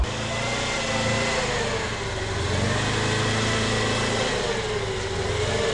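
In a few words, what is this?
vehicle engine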